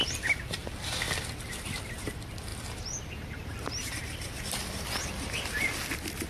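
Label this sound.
dry sticks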